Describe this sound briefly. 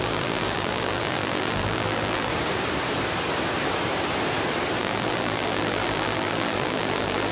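Steady rushing of a mountain stream cascading over rocks, an even wash of water noise with no change.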